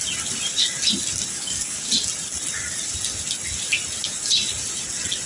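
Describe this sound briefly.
Steady hiss of heavy rain falling over a flooded canal and its trees, with scattered short bird chirps and a few soft low thumps.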